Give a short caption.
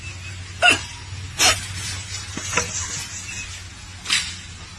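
Small dog barking in single sharp yaps, about five spaced irregularly.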